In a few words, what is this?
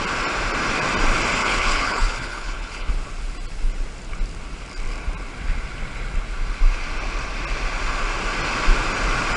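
ocean surf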